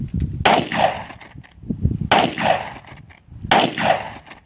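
Three single pistol shots from a 9mm semi-automatic handgun, about a second and a half apart, each followed by a short echo.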